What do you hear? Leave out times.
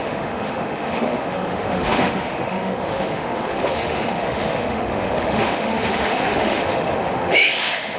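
A vehicle driving along a city street, heard on board: steady engine and road noise with some rattling.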